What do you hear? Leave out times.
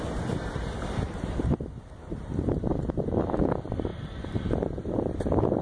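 Wind buffeting the microphone in uneven gusts.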